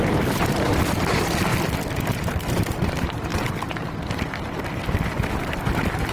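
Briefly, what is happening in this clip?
Mountain bike tyres rolling and crunching over loose gravel and stones, a continuous rough noise that rises and falls with the bumps of the track.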